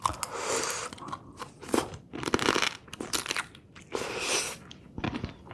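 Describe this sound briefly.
Close-miked eating of spicy seafood: crunchy bites into crab and shrimp shell and meat, with chewing, as a dense run of sharp crackles.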